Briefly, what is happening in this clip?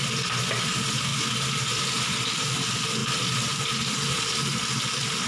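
Pot of chicken soup boiling on a stove burner: a steady bubbling hiss with small pops now and then, over a faint steady hum.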